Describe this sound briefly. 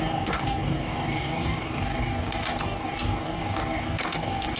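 Scattered metal clicks and clinks of hands working the timing chain and camshaft sprocket on a Honda Civic engine.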